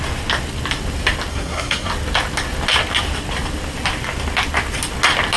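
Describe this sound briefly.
Scattered clicks and rustles of packaging being handled in and around a cardboard box, over a steady low hum.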